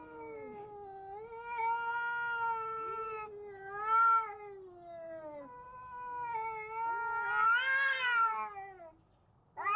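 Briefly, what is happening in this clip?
Cats in a fight standoff, a tabby and a calico, caterwauling: long drawn-out yowls that swell and waver in pitch, one after another.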